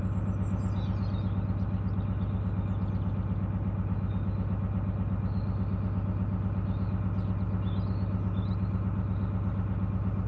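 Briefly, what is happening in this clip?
Narrowboat engine running steadily while cruising.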